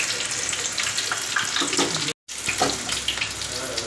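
Batter-coated pomfret deep-frying in hot oil: a steady sizzle dotted with crackles and pops. The sound cuts out abruptly for a moment a little past two seconds in.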